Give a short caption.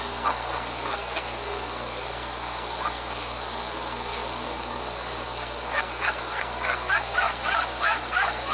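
Pileated woodpecker calling.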